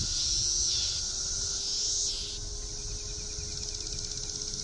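Chorus of periodical cicadas: a dense, steady, high-pitched drone, with two louder calls in the first half, each about a second long, sliding up and then down in pitch.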